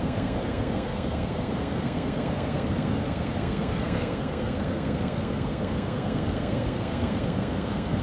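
Steady rush of running river water, an even noise without breaks or distinct events.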